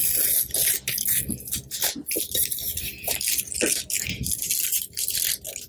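Heat-resistant sublimation tape being peeled off a freshly pressed ceramic mug: a run of irregular crackling rips.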